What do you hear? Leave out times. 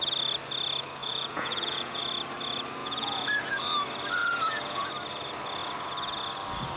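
Turnigy Micro Quad quadcopter flying, its motors and propellers humming on several pitches that rise and fall as the throttle changes.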